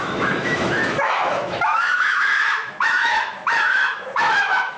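A dog barking sharply over and over, starting about two seconds in, at roughly one bark every half to three-quarters of a second.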